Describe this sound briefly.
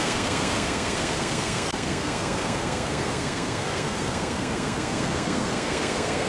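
Storm at sea: heavy, large waves and high wind together, a steady dense rushing noise that swells slightly now and then.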